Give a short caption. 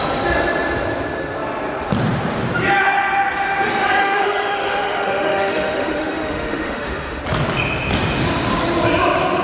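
Indoor futsal game: the ball being kicked and bouncing, players' shoes squeaking on the court floor, and players shouting, all echoing in a large sports hall.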